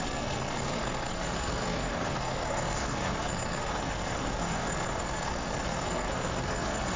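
Steady flight-deck noise of a Boeing 777: a constant rush of air and engine hum with a faint high steady whine, unchanging throughout.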